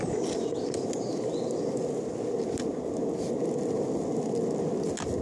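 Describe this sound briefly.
Longboard wheels rolling steadily over asphalt, a continuous rumble, with a few sharp clicks scattered through it.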